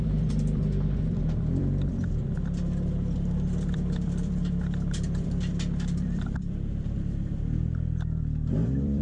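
Drift car's engine heard from inside the cabin, running steadily at low revs with brief rises and falls in pitch about two seconds in and again around nine seconds. Short clicks and rattles sound throughout.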